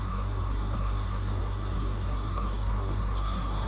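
Steady low electrical hum with a faint hiss, unchanging throughout: mains hum in the recording.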